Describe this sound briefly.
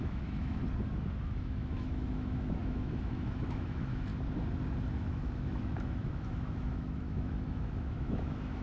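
An engine running steadily, with a low rumble of wind on the microphone.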